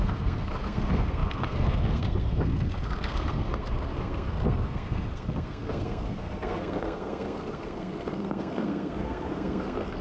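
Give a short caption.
Wind buffeting the microphone of a camera on a moving mountain bike, with the rushing hiss of tyres over the trail and scattered knocks and rattles from the bike.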